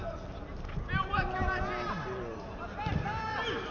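Men's voices calling out on an outdoor football pitch: short, indistinct shouts from players at a distance, no single word standing out.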